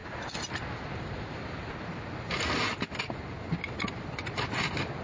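Scattered metal clicks and clanks, with a louder rattling clatter about halfway through, from a hydraulic floor jack and its handle being worked under a car to let it down.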